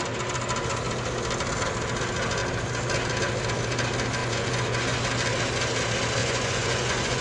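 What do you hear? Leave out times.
Small horizontal metal-cutting bandsaw starting up and running steadily, its blade cutting through a short piece of round metal stock.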